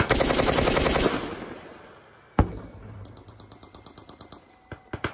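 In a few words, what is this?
machine gun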